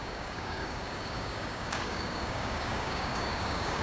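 Steady low hum and hiss of workshop background noise, with one faint click about two seconds in.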